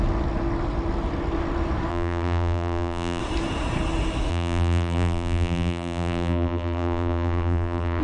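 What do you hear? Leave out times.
Wind buffeting an action camera's microphone on a bicycle riding at about 14 mph, with a steady hum underneath.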